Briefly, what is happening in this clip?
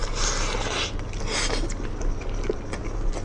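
Close-miked eating sounds: a man biting and chewing pieces of meat in chili oil, several separate bites and chews.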